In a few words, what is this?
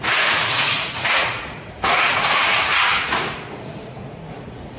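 putty knife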